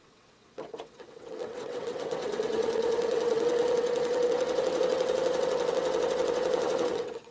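Janome Horizon 7700 sewing machine stitching free-motion quilting. It starts about half a second in, speeds up over a couple of seconds to a steady fast stitching run with an even hum, and stops shortly before the end.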